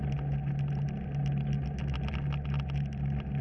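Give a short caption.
A vehicle's engine running steadily while driving, with wind and road noise.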